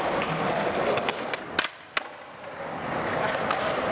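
Skateboard wheels rolling over rough concrete, with two sharp clacks about two seconds in, less than half a second apart. The rolling then drops away briefly and builds again near the end.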